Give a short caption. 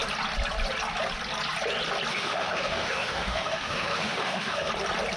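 Steady trickling of creek water draining into a culvert that has just been unclogged, the water running freely through it.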